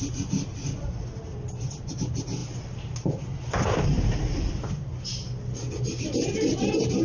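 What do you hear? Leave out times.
Felt-tip marker scribbling on paper: rapid scratchy back-and-forth strokes as an area is coloured in.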